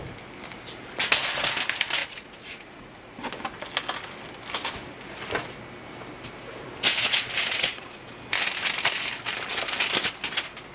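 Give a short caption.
Plastic wrap and aluminium foil crinkling in intermittent spells as raw salmon fillets are unwrapped and handled.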